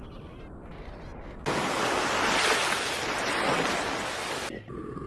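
Surf washing on a shore, mixed with wind. The steady rush grows loud about a second in and drops back about three seconds later.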